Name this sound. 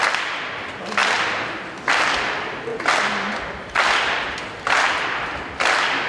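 crowd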